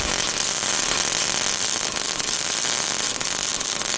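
Steady crackling hiss of an electric welding arc.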